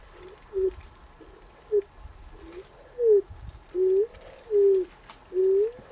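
Bird cooing: a series of soft, low, pure-toned calls, the first few short and spaced out, the later ones longer and louder, several sliding down in pitch.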